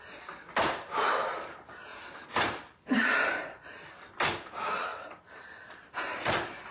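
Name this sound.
breathing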